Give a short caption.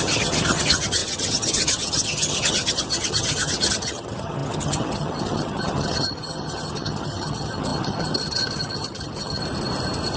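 Close-up ASMR hand sounds: hands and fingers rubbing and scratching, with quick taps on a small clear container.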